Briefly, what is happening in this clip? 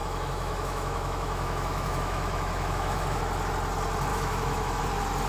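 Kubota DC-105X combine harvester's diesel engine idling steadily, an even low hum with no change in speed.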